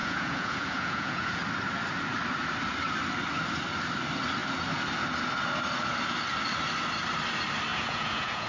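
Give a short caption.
A freight train passing: a BR 185 Bombardier Traxx electric locomotive hauling container wagons.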